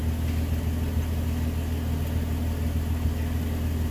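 Toyota Tacoma's engine idling steadily, a low even rumble heard from inside the cab while the truck sits still.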